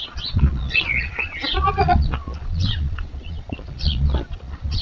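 A goat bleats once, briefly, about two seconds in, over short high chirps of small birds and a low rumble.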